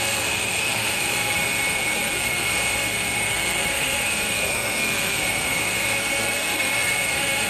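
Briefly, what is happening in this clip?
Steady machinery drone with a constant high whine over a low hum.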